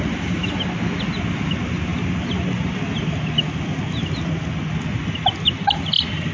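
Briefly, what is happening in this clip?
Domestic chicks peeping in short, high, scattered chirps.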